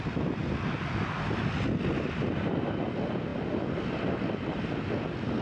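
Antonov An-225 Mriya's six Progress D-18T turbofan engines running as the jet moves slowly along the ground: a steady, rough rumble with a fainter hiss above it.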